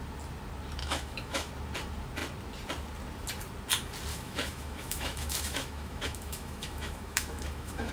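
Close-up eating sounds: chewing with wet lip smacks and an irregular scatter of sharp little clicks, over a steady low hum.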